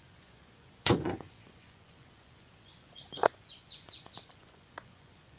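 A short thump about half a second in, then a bird calling a quick run of about eight short, high, falling chirps.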